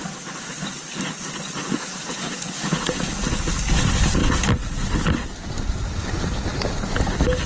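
Mountain bike rolling down a dirt trail: tyre and rattle noise with wind rumbling on the microphone, getting louder about two and a half seconds in, and a few sharp knocks as the bike goes over bumps.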